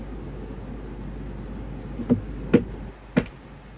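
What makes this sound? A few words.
taps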